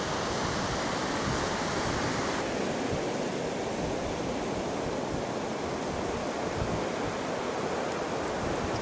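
Steady rush of ocean surf and wind, with fish deep-frying in a pan of hot oil sizzling beneath it and a few faint crackles near the end.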